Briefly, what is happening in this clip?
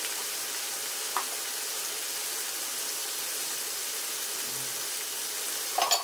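Shiitake mushrooms and onions sizzling steadily in a frying pan, simmering in a ladle of pasta water.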